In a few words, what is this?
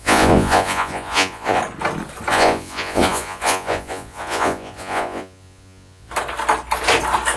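door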